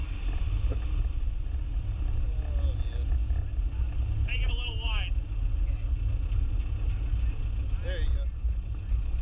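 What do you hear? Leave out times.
Air-cooled VW Beetle flat-four engine running while the car is driven, heard from inside the cabin together with road noise: a steady, loud low drone.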